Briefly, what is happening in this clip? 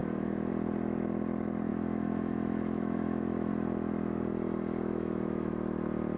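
Pit bike engine running steadily at a constant cruising speed while the bike rides along.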